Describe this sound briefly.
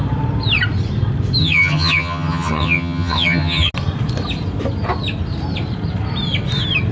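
Chickens calling in the background: short high notes, each falling in pitch, repeated one or two at a time throughout.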